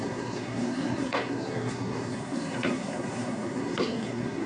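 Wooden tree-trunk slices clacking against a wooden board and against each other as they are set down and shifted by hand: three short, sharp knocks over a low, steady background.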